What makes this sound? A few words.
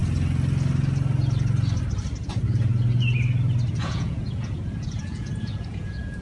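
birds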